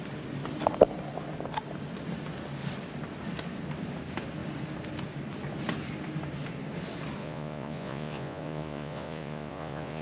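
Footsteps and camera handling noise on a polished concrete floor, a scatter of faint clicks over a steady low room hum, with a short louder knock about half a second in.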